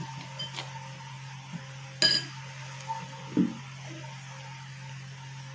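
A metal spoon clinks once against a glass bowl of gram flour about one and a half seconds in, followed by a softer knock a little later, over a steady low hum.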